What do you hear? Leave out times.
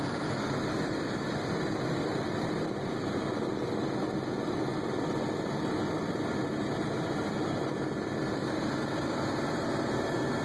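Helicopter in flight heard from inside the cabin: a steady, even drone of engine and rotor noise.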